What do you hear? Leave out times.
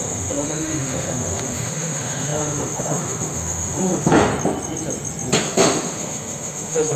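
Insects chirping in a steady, high, pulsing trill, with faint voices in the background. A few sharp clicks cut through.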